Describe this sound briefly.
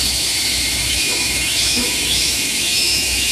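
A steady, high-pitched chorus of insects chirring.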